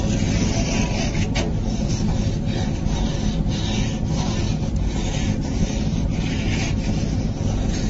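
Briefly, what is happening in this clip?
A wooden spoon stirring thin milk gravy in a cast iron skillet, scraping and rubbing across the pan's bottom in repeated irregular strokes.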